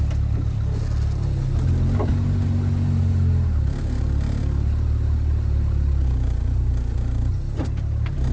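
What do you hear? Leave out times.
Sherp all-terrain vehicle's diesel engine running steadily with a loud, low hum, with a few light clicks over it.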